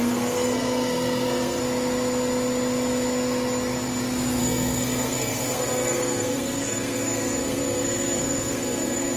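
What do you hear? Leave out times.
Spindle of a Haas VF2-YT vertical machining center (15,000 rpm spindle) running.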